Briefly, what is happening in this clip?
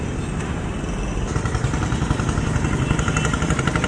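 Highway traffic on an Indian road: a steady wash of passing vehicles and tyre noise, with a few short horn toots.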